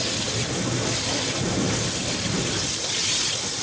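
High-pressure water jet from a KMT Autoline II waterjet cutting head spraying, a steady hiss and rush of water that grows a little louder near the end.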